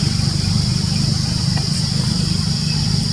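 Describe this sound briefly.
Outdoor forest ambience.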